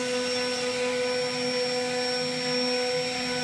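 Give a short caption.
CNC router spindle running at steady speed while its cutter carves a relief pattern into a wooden panel: a steady whine of several tones over the noise of the bit chewing through wood.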